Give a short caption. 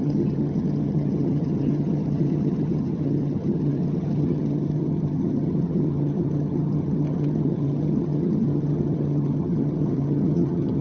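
Steady cabin noise inside a Boeing 737-800 in flight: the drone of its CFM56 turbofan engines and the rush of air past the fuselage, heaviest in the low range.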